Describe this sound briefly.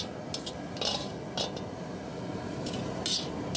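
Metal ladle scraping cooked minced mutton across the bottom of a large iron kadai and scooping it into a steel bowl, in repeated short scrapes with a few sharp metal knocks.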